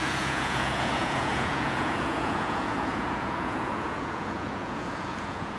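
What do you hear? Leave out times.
Steady road traffic on a wide multi-lane city road, cars and trucks driving past.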